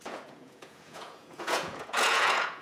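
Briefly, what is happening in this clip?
Plastic-wrapped bundles of metal drawer slides and a bag of plastic drawer handles being handled and set down on plywood. The plastic crinkles and the slides clatter lightly in several short bursts.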